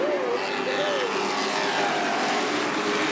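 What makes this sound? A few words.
race truck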